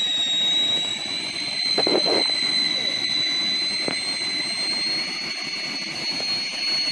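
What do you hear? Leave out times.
Stovetop whistling kettle on a portable gas cartridge burner whistling at the boil.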